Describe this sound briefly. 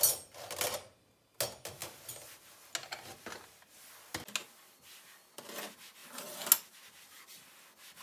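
A thick disposable cleaning sheet wipes a stainless steel counter and gas hob, with irregular knocks and clatters from the metal burner grate being handled.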